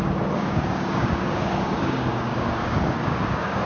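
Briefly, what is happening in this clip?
Freeway traffic passing close by: a steady rush of tyres and engines.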